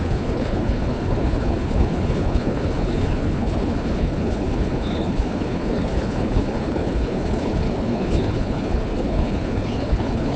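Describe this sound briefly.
Steady wind rushing over the microphone with surf behind it. A few faint, brief high tones come and go.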